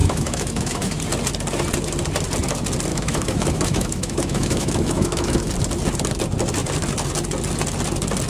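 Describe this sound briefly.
Fishing boat's engine running steadily under a constant hiss of wind and rushing sea water.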